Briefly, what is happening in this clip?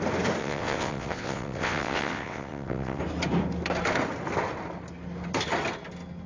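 Excavator's hydraulic grapple grabbing and dragging scrap metal and appliances out of a wooden-floored trailer bed: repeated sharp cracks, clanks and crunches of metal on metal and wood, over a steady engine hum.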